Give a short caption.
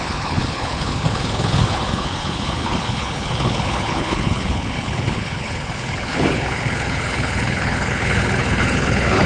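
GX2113 electric-motor-driven drum wood chipper and its chip conveyor running, a steady machine hum.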